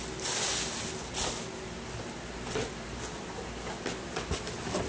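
Tissue paper rustling as it is pulled out of a shoebox, then a sharper knock and several light taps of the cardboard box being handled.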